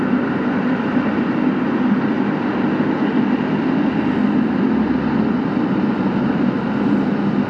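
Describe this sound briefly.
Jet engines of a FedEx Boeing 777 freighter taxiing, a loud steady rumble and hiss.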